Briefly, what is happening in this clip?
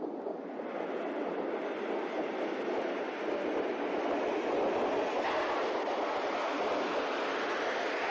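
Isle of Man Railway narrow-gauge steam train, hauled by locomotive number 12 Hutchinson, running into the station, its carriages rattling along the track.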